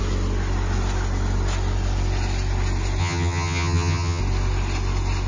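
Four-fan cutter-thresher running steadily with a constant low mechanical hum.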